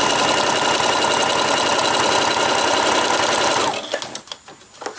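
Computerized sewing machine running steadily at speed, its needle stitching a straight seam through layered quilting cotton with a fast, even rhythm. It stops abruptly about four seconds in, leaving only a few faint clicks of the fabric being handled.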